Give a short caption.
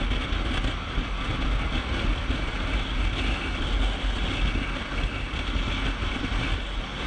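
Kawasaki Ninja 650 parallel-twin motorcycle cruising steadily at freeway speed: a dense rush of wind and road noise over the rider-mounted microphone, with the engine's steady running underneath.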